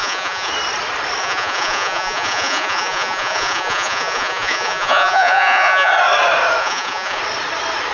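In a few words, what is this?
rooster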